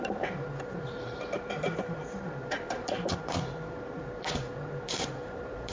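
Stick-welding electrode striking and sputtering against square steel tubing: irregular sharp crackles and short bursts as the arc catches and breaks while a joint is tacked, the loudest about four seconds in.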